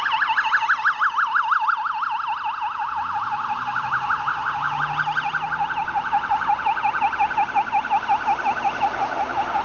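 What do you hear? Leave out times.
Police car sirens.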